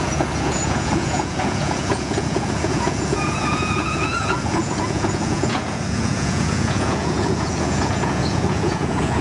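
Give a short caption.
2006 Komatsu PC160LC-7KA excavator's turbo diesel engine running steadily.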